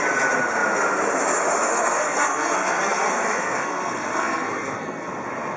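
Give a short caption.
Twin-engine jet airliner on landing approach passing low overhead.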